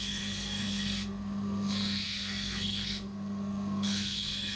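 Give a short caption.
An opal being ground on a wet lapidary grinding wheel.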